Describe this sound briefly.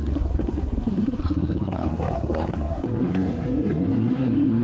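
Sport quad engine running hard on a dirt trail, its pitch rising and falling over and over as the throttle is opened and closed.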